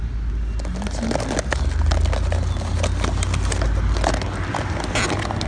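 Plastic acrylic paint tubes and their crinkly blister packaging rattling and rustling as they are rummaged through in a woven basket: an irregular run of clicks and crinkles over a low steady rumble.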